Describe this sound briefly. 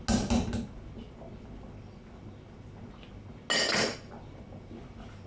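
Cookware and utensils clattering as they are handled at the stove, in three short bursts of knocks and clinks.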